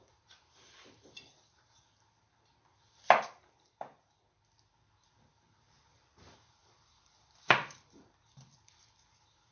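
A kitchen knife cutting through peeled bananas and knocking down onto a cutting board: two sharp knocks about four seconds apart, with a few lighter taps around them.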